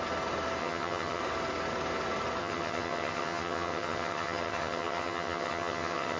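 Home-movie film projector running steadily: a constant mechanical whir with a steady whine in it.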